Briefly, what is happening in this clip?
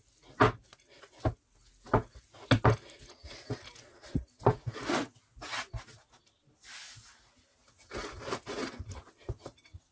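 Hands working date paste and chopped walnuts against a ceramic plate: irregular taps, soft thumps and light clinks on the plate.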